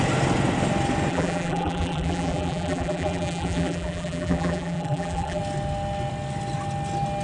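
Passenger train coaches rolling away along the track, the rumble and wheel noise fading gradually as the last car recedes.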